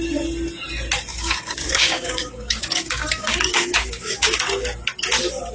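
A run of irregular light clicks and taps, several a second, coming in uneven clusters.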